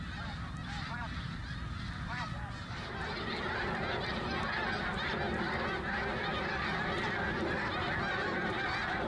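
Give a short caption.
A large flock of snow geese calling, a dense chorus of overlapping honks with no break.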